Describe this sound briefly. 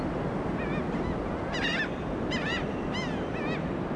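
A flock of laughing gulls calling.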